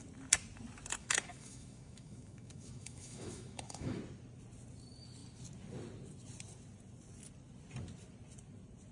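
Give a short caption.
Handling noise from gloved hands working with tweezers and a clear plastic false-lash tray.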